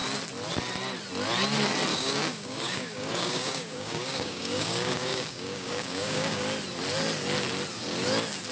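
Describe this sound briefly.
Backpack brush cutter's small petrol engine running under load, its pitch rising and falling over and over as the cutting head swings through grass. The machine is freshly serviced and running at full power.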